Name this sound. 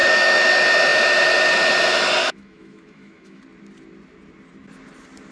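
heat gun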